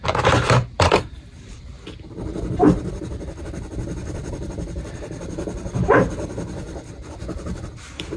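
Wooden Brutfuner colored pencils clicking against each other and the metal tin as one is put back and another lifted out, followed by a colored pencil scratching steadily on paper while shading. Two single knocks come about 2.5 and 5.5 seconds in.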